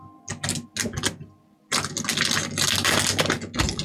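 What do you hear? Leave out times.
Pokémon trading cards and their foil booster-pack packaging being handled.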